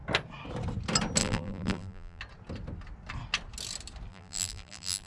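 Hand socket ratchet clicking as a bolt on the engine's upper intake is worked loose, in irregular strokes with quicker runs of clicks about four seconds in.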